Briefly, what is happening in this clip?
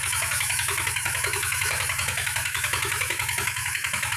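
Large vertical band saw (aara machine) running as a log is pushed through its blade, a loud steady drone with a fast, even pulsing.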